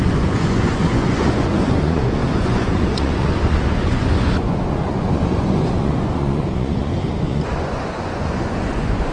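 Sea surf washing on rocks, with wind rumbling on the microphone. The higher hiss of the water thins out about four seconds in.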